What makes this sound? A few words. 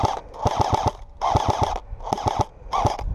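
airsoft gun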